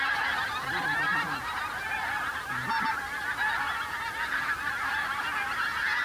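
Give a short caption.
A large flock of wild geese calling in flight.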